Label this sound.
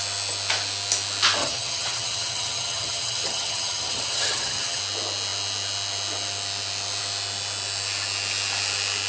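card reader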